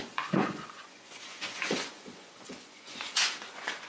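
A glass bottle set down on a desk with a sharp knock, followed by a second, softer knock about half a second later. Then paper rustling, with a page of a spiral notebook flipped over near the end.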